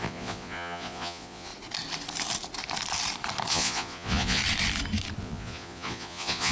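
Paper crinkling and being torn open, in faint scattered rustles and clicks.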